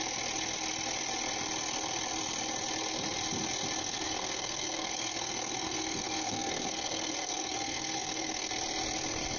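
Fire alarm bell with its gong removed, the striker mechanism running with a steady buzz while the panel is in alarm. It cuts off suddenly at the very end.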